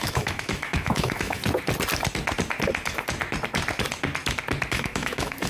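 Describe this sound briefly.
Rain pattering on a camper van's roof, heard from inside.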